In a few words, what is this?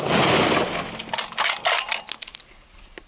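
rifle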